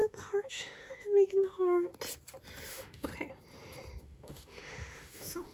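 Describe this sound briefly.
Clear plastic shrink wrap being torn and crinkled off a CD album.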